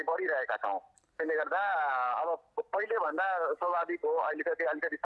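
A person talking continuously over a telephone line, the voice thin and narrow.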